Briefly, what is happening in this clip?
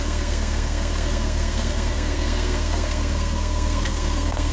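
Kawasaki ZX-14's inline-four engine idling steadily, a low even hum with no revving.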